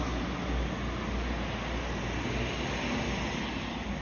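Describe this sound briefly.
Street traffic.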